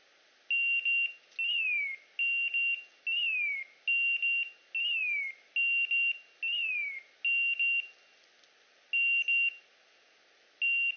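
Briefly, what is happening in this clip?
Beeper collar on a pointing setter sounding its point-mode signal.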